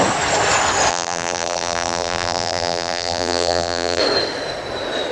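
Kawasaki T-4 jet trainer's twin turbofans passing low on landing, a broad roar that is loudest at the start, with a high whine falling steadily in pitch as the jet goes by and rolls out.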